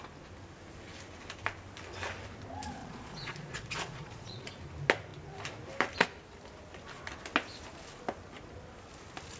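Scattered sharp clicks and knocks, with some scraping, from hands handling a plant pot and garden soil; the loudest come in a quick cluster around four and a half to five and a half seconds in. Faint bird chirps sit in the background.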